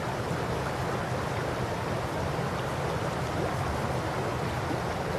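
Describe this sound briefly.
A shallow river runs over gravel and stones with a steady rushing babble.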